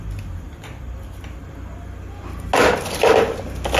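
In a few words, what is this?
art supplies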